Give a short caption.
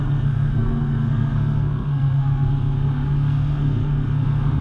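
Speedboat engine running steadily under way: a loud, even, low drone over a rush of noise.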